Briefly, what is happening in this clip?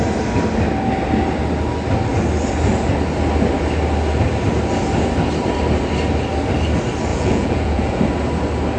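A Seibu commuter electric train running along the tracks, its wheels clicking rhythmically over the rail joints.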